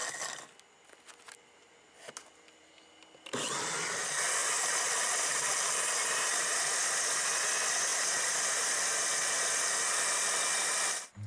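A small electric motor running loud and steady for about eight seconds. It starts suddenly about three and a half seconds in with a brief rise in pitch and cuts off suddenly near the end. A short burst of the same kind of noise comes just after the start.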